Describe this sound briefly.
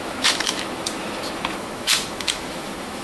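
Scattered light clicks and taps of kitchen utensils and dishes being handled, over a faint steady hum.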